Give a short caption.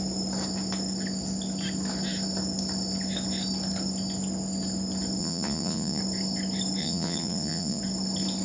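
Night chorus of crickets and other insects, a steady high shrill, with frogs calling in short notes scattered throughout.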